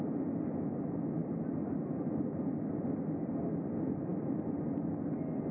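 Steady roar of an Airbus A320's jet engines and airflow heard inside the passenger cabin in flight, even and unchanging throughout.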